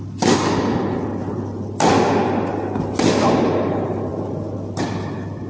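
Tennis ball impacts during a rally on an indoor carpet court: four sharp hits of racket and bounce, a second or two apart, each ringing out in the hall's echo.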